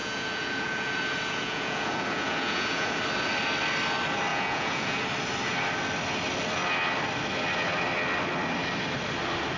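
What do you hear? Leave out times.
Airbus A320's twin IAE V2500 turbofans at takeoff power through the takeoff roll, rotation and climb-out.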